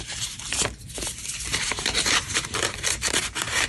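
Old handwritten paper crinkling and crackling as it is unfolded and folded back by hand: irregular short papery rustles, loudest about two seconds in.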